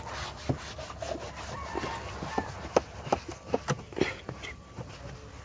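Foam sponge rubbing and wiping over a car's plastic dashboard, with scattered short squeaks and taps as it is worked across the surface.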